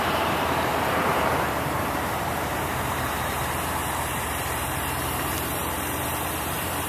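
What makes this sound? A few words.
engine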